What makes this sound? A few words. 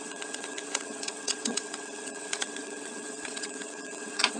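nuts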